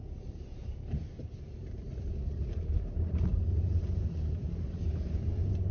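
Low, steady rumble of a car's engine and road noise heard from inside the cabin while driving, growing louder about two seconds in.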